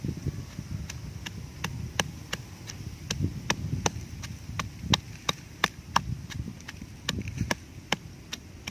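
Pestle pounding in a clay mortar: a steady rhythm of sharp knocks, about three a second, with dull thuds under them.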